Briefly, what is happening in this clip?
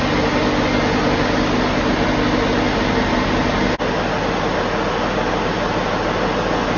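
A Tesmec yellow-and-blue rail vehicle approaching and passing along the platform.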